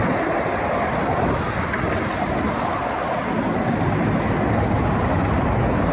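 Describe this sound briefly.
City street traffic: cars driving past.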